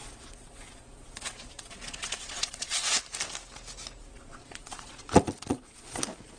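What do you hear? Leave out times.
Paper crinkling and rustling as tissue paper and the gift wrap on a board book are handled and pulled open.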